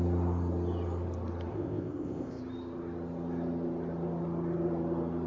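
Steady low hum of an engine, a stack of held tones that ease off a little in the middle and swell again. A faint thin high chirp comes about halfway through.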